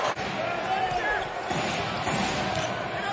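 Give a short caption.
Basketball game court sound: a ball bouncing on the hardwood floor and a few short sneaker squeaks over a steady hum of arena noise.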